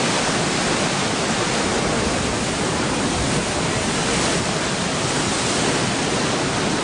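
Sea surf making a steady, unbroken rushing noise.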